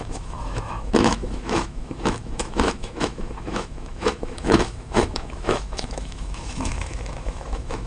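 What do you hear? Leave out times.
Humidifier frost being crunched and chewed close to the microphone.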